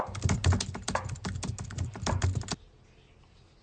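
A large kitchen knife chopping quickly through white radish onto a wooden cutting board: a rapid run of sharp knocks, several a second, that stops a little before three seconds in.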